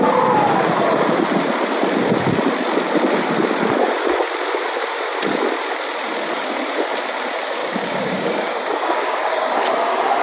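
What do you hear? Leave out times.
Yamaha YPJ-TC e-bike's mid-drive assist motor whining at a steady pitch under pedalling.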